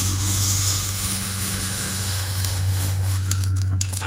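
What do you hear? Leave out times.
X-Acto craft knife drawn steadily along the edge of a wooden cradled panel, slicing through the excess paper of an adhesive-backed encaustic print in one long continuous cut.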